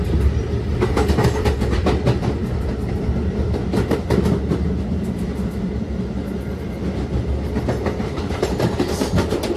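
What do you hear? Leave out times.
Kawasaki-built R211 subway car with Alstom OptONIX IGBT-VVVF traction running at speed: a steady low rumble of wheels on rail, with frequent clacks as the wheels cross rail joints.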